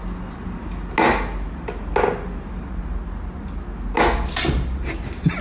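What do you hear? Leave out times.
Wooden whack-a-mole cat toy clacking as its wooden pegs are pushed, popping mice up through the holes, and the cat bats at them. A few separate knocks.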